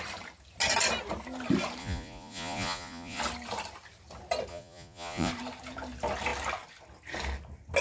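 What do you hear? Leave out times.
Water splashing.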